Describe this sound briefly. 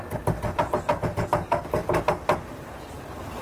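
Chef's knife mincing garlic on an end-grain wooden cutting board.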